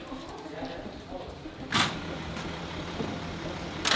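Indistinct voices over the low, steady hum of an idling vehicle engine, with a sharp knock about two seconds in.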